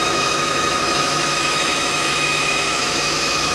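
Hammond OD-2 cylindrical belt grinder/finisher running, with the 7-1/2 HP spindle motor driving the abrasive belt and the rubber regulating wheel turning. It makes a steady machine hum with a clear high-pitched tone through it.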